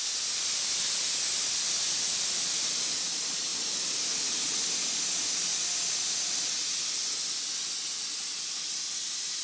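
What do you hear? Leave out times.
Steam boiler's pop-off (safety) valve blowing off steam in a loud, steady hiss, the sign that the boiler has reached its 100 psi relief setting. A faint low hum comes and goes underneath.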